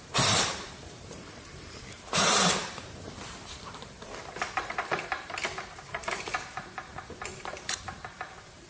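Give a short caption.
Brazing torch flame hissing faintly while it heats copper refrigerant tubing joints on a dehumidifier coil.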